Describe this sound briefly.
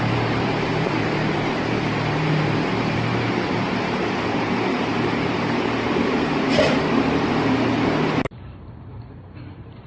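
Steady machine hiss with a faint low hum, unchanging throughout.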